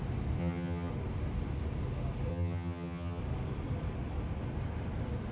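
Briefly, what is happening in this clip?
Wind buffeting the microphone: a steady, unbroken low rumble.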